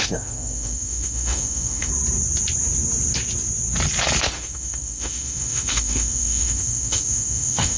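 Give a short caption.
Steady high-pitched chorus of insects.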